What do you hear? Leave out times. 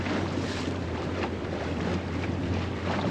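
Boat under way over shallow reef: a steady low hum under wind buffeting the microphone and rushing water.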